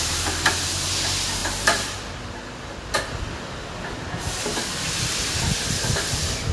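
Two long bursts of air hissing, the first about three seconds, the second starting about four seconds in, with a few sharp clicks between them.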